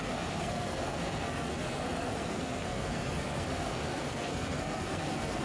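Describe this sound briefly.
Steady jet-airliner noise on an airport ramp: a continuous rushing rumble with a faint high whine running through it, and no distinct events.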